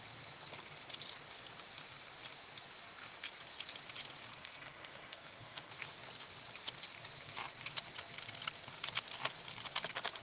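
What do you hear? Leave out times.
Underwater crackle heard through a submerged camera.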